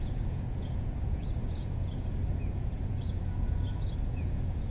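Outdoor background: a steady low rumble with faint, short bird chirps scattered through the middle.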